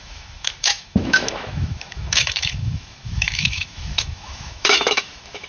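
Sharp metallic clicks and knocks, several spread over a few seconds, as a semi-automatic pistol is handled and set into a wooden rest.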